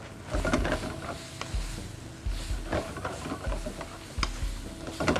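A wooden spatula scrapes and tosses squid, shrimp and holy basil around a hot wok as the oil sizzles. The strokes are irregular and begin a little under half a second in.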